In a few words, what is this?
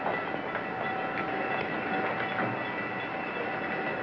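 train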